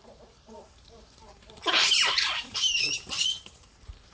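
Baboons calling: faint short calls, then a run of loud, high-pitched screams lasting about two seconds, starting just under two seconds in.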